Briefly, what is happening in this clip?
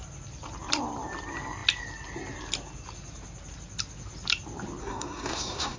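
Eating balut with a metal spoon: sharp, irregular clinks of the spoon against a glass sauce bowl and metal tray, between softer wet mouth sounds of chewing and slurping.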